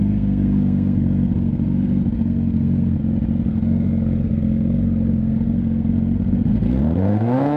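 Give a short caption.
Suzuki Hayabusa's 1340 cc inline-four, breathing through a Toce S-Series slip-on exhaust canister, idling and being revved in a string of quick throttle blips. Each rev rises and drops straight back to idle. The blips come in a long run.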